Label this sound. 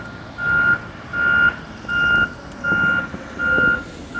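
reversing alarm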